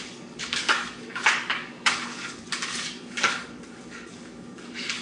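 Light clinks and knocks of seasoning jars and kitchen items on a countertop, about six of them at irregular moments, while raw chicken is rubbed with seasoning by hand. A faint steady hum runs underneath.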